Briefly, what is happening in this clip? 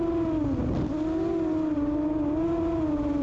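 FPV quadcopter's brushless motors and propellers running at speed, a pitched drone that rises and falls as the throttle changes, with wind rushing over the onboard camera's microphone.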